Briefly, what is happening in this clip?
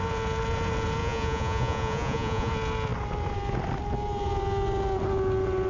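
Onboard sound of a BMW S1000RR 1000cc superbike's four-cylinder engine held high in the revs at racing speed, over a steady rush of wind.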